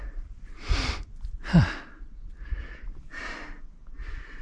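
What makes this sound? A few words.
breathing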